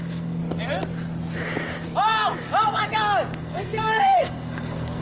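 A vehicle engine running with a steady low hum, with people's voices calling out briefly in the middle.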